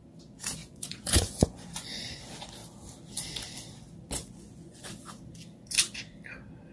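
Comic books in glossy plastic sleeves being handled and swapped: intermittent rustling and crinkling, with a few sharp taps and clicks as they are set down and picked up.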